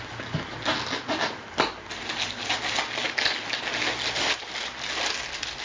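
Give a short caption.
Rummaging through a backpack: plastic bags crinkling and rustling, with scattered sharp clicks and knocks as items are shifted.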